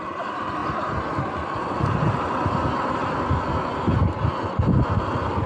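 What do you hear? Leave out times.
Sur-Ron X electric dirt bike riding over grass: the motor's whine rises and falls in pitch with speed over the rumble of the tyres and suspension.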